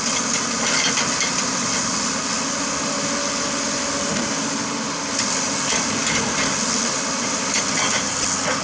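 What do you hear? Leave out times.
Komatsu PC200 excavator's diesel engine running steadily under load, with scattered knocks and clatters as bucketloads of dirt and rock drop into the steel bed of a dump truck.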